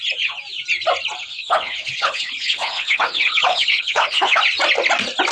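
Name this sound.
chicks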